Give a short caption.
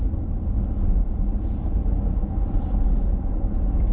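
Steady low road and tyre rumble inside the cabin of a moving Mercedes-Benz EQC 400 electric SUV.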